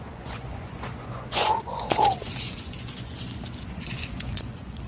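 Footsteps crunching on loose gravel, a string of short crisp scrapes and crunches. About one and a half seconds in come two louder short sounds with a brief pitched edge.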